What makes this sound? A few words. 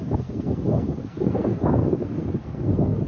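wind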